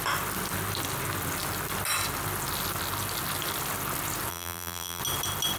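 Mustard oil and onion paste sizzling steadily in a frying pan, with three light clicks in the first half. From about four and a half seconds in comes a quick run of ringing metallic clinks from a steel spoon striking metal.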